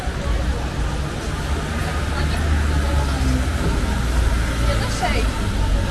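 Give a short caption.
Busy city street.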